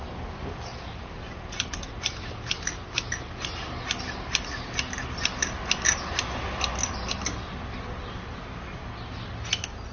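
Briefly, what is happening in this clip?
A caulking gun's trigger clicking again and again as construction adhesive is squeezed out.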